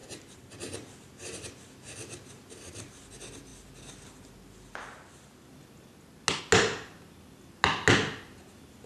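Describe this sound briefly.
Hand-pushed carving gouge cutting into limewood.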